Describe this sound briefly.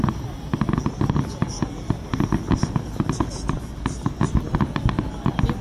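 Aerial fireworks display: a dense, unbroken run of shell bursts and crackling, many sharp bangs packed close together.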